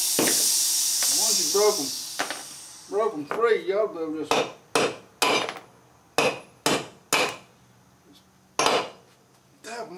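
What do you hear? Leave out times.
A small sledgehammer strikes the wheel studs of a 1985 Chevy K10 front rotor hub to knock them out.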